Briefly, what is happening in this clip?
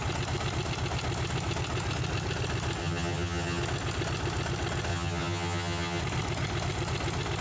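Polikarpov Po-2's five-cylinder radial engine idling on the ground, with a steady run of firing pulses.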